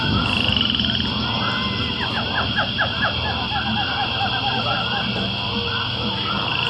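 Outdoor animal calls: many short, repeated chirps over a steady high-pitched buzz, with a brief rising buzz near the start and again near the end.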